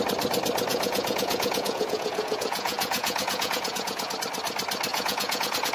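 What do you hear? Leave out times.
An 8 hp single-cylinder diesel boat engine running with a fast, even chugging beat.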